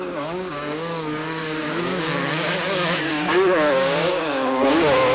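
Motocross racing motorcycle engine revving hard, its pitch rising and falling repeatedly as the rider works the throttle and shifts gears, growing louder toward the end.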